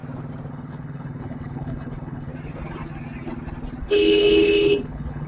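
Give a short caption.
Royal Enfield Bullet single-cylinder motorcycle engine running steadily at highway cruise, with wind and road noise.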